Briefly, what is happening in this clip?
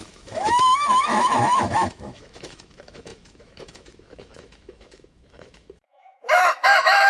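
Horses galloping, their hoofbeats thudding.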